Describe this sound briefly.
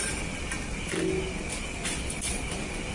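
Cardboard and a ruler being handled and shifted on a wooden tabletop: light rustling and scraping with a few small taps.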